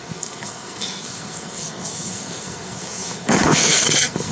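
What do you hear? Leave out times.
Car wash water spraying against the car, heard from inside the cabin as a steady hiss.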